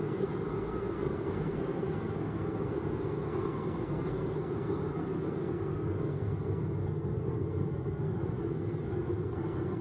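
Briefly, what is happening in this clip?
Steady, loud, deep noise of a Boeing 777-200's engines and airflow heard inside the passenger cabin during landing.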